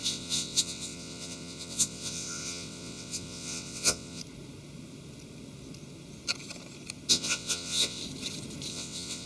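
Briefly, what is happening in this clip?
Small, faint clicks and light scratching as a precision Phillips screwdriver picks up tiny screws and drives them into the tablet's mainboard and frame.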